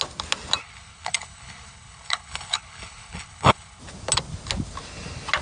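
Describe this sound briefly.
Ratchet wrench clicking in irregular single clicks as the hand primer pump is tightened onto a diesel lift pump.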